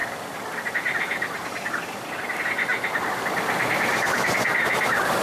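Night chorus of calling frogs and insects: repeated rapid pulsed trills, coming in bouts of about a second and growing louder toward the end.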